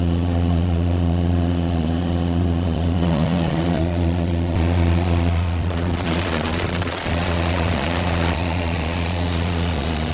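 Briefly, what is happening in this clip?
Light aircraft's piston engine and propeller droning steadily, heard from inside the cockpit with a rush of air.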